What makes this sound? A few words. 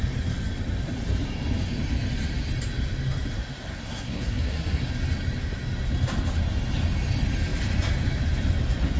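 freight train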